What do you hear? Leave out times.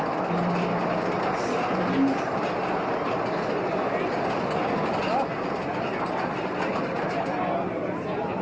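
Hurricane steel roller coaster trains running over the track, a steady clattering rumble with a few sharp clicks, over a crowd's voices.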